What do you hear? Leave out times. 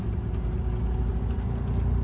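Small engine of a mototaxi, a three-wheeled motorcycle taxi, heard from inside the cab as it drives along, a steady loud hum whose pitch rises and falls with speed.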